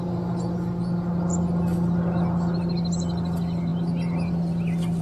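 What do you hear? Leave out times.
A steady, low mechanical hum, like a motor or engine running at constant speed, with small birds chirping faintly over it and a short rapid trill now and then.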